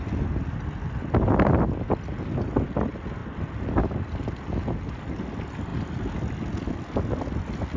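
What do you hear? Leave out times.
Wind buffeting the camera's microphone while riding a bicycle, mixed with the rumble of rolling over the road.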